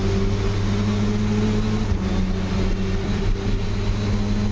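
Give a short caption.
Lada VFTS rally car's four-cylinder engine running hard at high revs, heard from inside the cabin.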